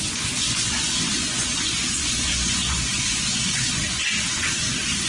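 A steady hiss with scattered light clicks of dishes being handled, and one sharper clink about four seconds in.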